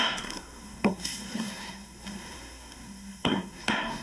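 Wood chisel driven by a mallet, chopping dovetail waste in softwood: four sharp knocks, one at the start, one about a second in, and two in quick succession near the end.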